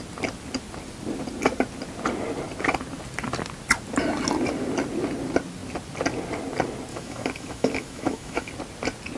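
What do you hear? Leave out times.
Close-miked chewing of raw honeycomb.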